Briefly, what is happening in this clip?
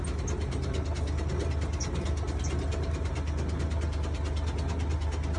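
Tractor diesel engine running steadily under way, heard from inside the cab: a constant low hum with small sharp ticks now and then.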